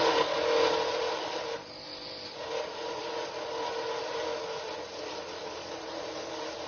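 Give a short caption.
A belt-driven drilling spindle powered by a small 775 DC motor runs a 6.3 mm drill into steel, making a steady cutting and rubbing noise over the motor's whine. A drill this size is about the limit of the motor in solid steel.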